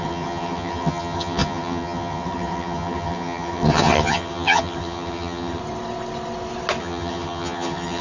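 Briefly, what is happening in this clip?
Steady electrical hum holding several pitches.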